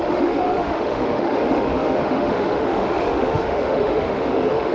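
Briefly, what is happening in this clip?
Metre-gauge GoldenPass Line (MOB) train running along the track: a steady rumble of wheels on rails.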